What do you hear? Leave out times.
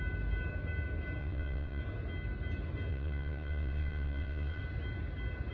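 Freight train of autorack cars rolling steadily past a grade crossing, a continuous low rumble of wheels on rail. Over it, the crossing's warning bell rings without a break at a high pitch.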